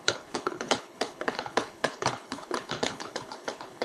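Hooves of a plastic Breyer model horse tapping on a hardwood floor as it is walked along by hand, a quick, uneven run of clicks several times a second like hoofbeats, stopping just before the end.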